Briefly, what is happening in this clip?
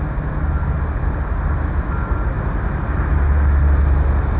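Idling emergency vehicles.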